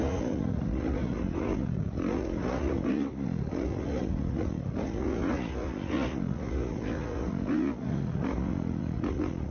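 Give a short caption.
Kawasaki dirt bike engine running.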